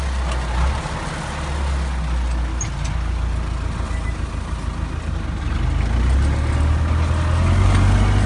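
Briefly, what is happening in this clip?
Belarus MTZ 820 tractor's four-cylinder diesel engine running steadily while pulling a disc plough through dry stubble, heard from inside the cab.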